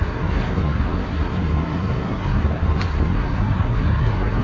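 City street ambience: a steady low rumble of road traffic, with a faint short high chirp twice in the second half.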